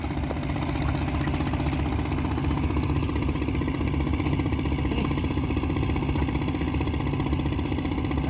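A small engine running steadily at an even speed, with a rapid, regular chugging.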